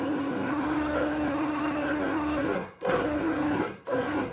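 Food processor motor running, blending ginger cookie dough: a steady hum for nearly three seconds, then after a short break a second pulse of about a second, mixing the dough until it comes together.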